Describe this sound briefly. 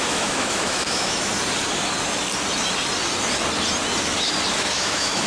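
Steady hiss of the air and room noise in a large, nearly empty airport check-in hall, with a few faint clicks.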